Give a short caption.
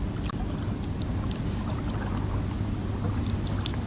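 Steady low background rumble with a few faint clicks and taps scattered through it.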